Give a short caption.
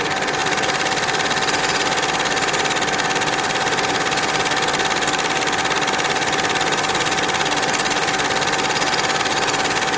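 Super 8 film projector running: a steady mechanical whirr with a constant hum tone, unchanging throughout.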